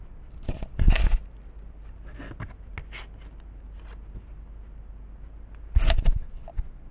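Handling noise as a plastic DVD case is moved about close to the microphone. A rustle and knock come about a second in, a few faint clicks follow, and another rustle and knock comes about six seconds in.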